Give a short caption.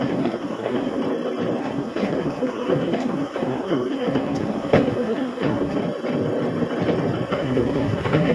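Metal-working machine, likely a shaper, running as its tool bar strokes a cutter in and out of the bore of a workpiece on a dividing head, cutting the teeth of an internal gear.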